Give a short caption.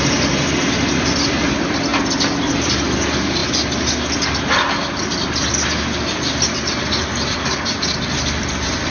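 Concrete roof tile making machine running.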